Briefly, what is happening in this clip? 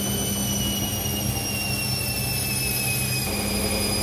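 Candy CS1292D3 front-loading washing machine with its drum turning through wet towels.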